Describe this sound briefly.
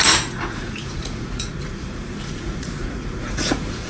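Tableware during a meal.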